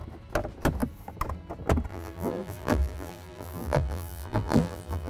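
Hard plastic interior trim panel on a Ford F-150 center console being fitted by hand: irregular sharp clicks and knocks as it is pushed against the console and its alignment pins seat, the loudest near the end.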